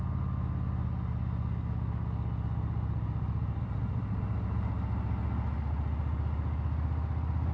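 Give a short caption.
Harley-Davidson Street Glide Special's V-twin engine running steadily at cruising speed, heard from the bike itself, with road and wind noise; the engine note shifts slightly a couple of times.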